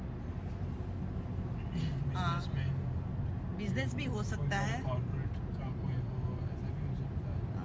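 Steady road and engine rumble inside a moving car's cabin, with short stretches of speech about one and a half and three and a half seconds in.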